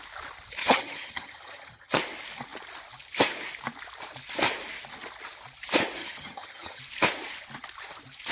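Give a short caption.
Water being bailed out of a shallow muddy pool with a plastic bucket.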